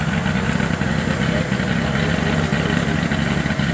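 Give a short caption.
Land Rover Discovery 300Tdi diesel engine held at high revs under heavy load as it is towed out of a deep muddy rut, blowing black smoke. It runs steadily.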